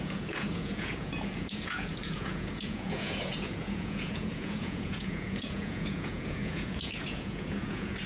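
Wet eating sounds: fingers mixing rice and curry on plates and mouths chewing, with many small scattered clicks and smacks over a steady low hum.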